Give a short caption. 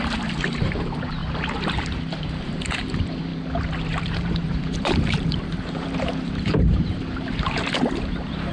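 Kayak paddle strokes.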